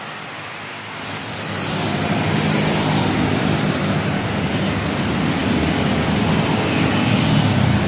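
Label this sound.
road traffic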